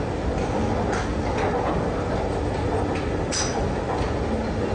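Golf club striking a ball off a driving-range mat: one sharp crack about three and a half seconds in, over a steady background hiss, with a few fainter clicks before it.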